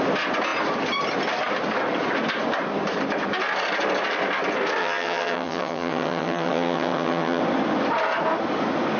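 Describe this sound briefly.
Steady, loud mechanical noise with scattered sharp metallic clicks and cracks and a faint high squeal running through it.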